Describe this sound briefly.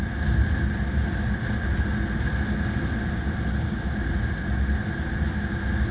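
Motorcycle engine running steadily at highway speed, with heavy wind rush on the camera microphone.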